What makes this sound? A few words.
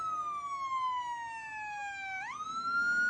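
siren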